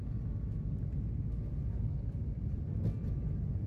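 Car driving along a dirt road: a steady low rumble of tyres and engine, with a few small knocks and rattles.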